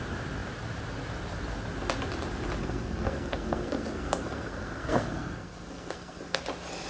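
Hands pressing and rubbing the leather of a western saddle's seat, with scattered light taps and clicks and a sharper knock about five seconds in. A low rumbling handling noise fades out around then, leaving a faint steady hum.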